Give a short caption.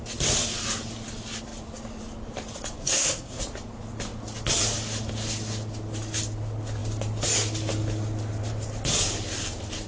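Kicks smacking a double-end ball.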